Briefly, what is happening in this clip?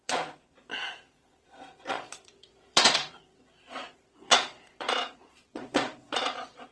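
Pliers and a frost-free hydrant's steel stem rod clinking and clacking while the new plunger head's brass fitting is tightened onto the stem by hand. A run of irregular metallic clicks and knocks.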